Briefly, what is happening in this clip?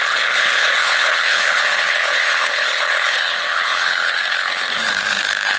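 AEG CX7 cordless stick vacuum running with its floor nozzle upturned and the BrushRollClean feature engaged.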